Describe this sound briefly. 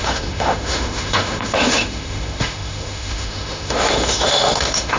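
Light clinks and knocks of hard ceramic pieces being handled at a wood-fired kiln's door.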